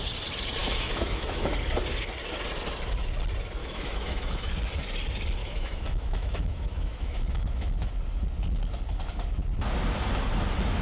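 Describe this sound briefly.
Diesel-hauled train running into a tunnel, heard from an open carriage window: a loud, deep rumble.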